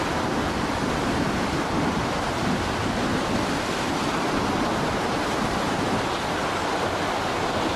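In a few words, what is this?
storm at sea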